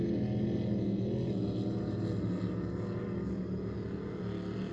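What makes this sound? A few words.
powerboat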